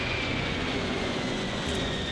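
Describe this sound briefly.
Boeing 747-400 jet engines at takeoff thrust as the jumbo jet climbs out: a loud, steady roar with a thin high whine that slowly drops in pitch.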